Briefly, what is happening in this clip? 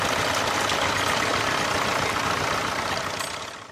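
Vintage tractor engine running steadily as it pulls a plough through stubble, a low, even engine note under the general field noise.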